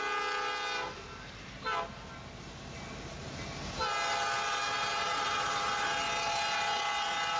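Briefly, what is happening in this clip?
Diesel freight train's lead-locomotive air horn sounding the grade-crossing signal, long, long, short, long, as the train passes close by under power.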